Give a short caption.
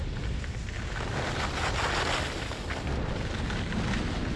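Wind buffeting the microphone of a camera carried by a skier going downhill, a heavy steady rumble, with the rough hiss and scrape of skis sliding and carving on packed snow.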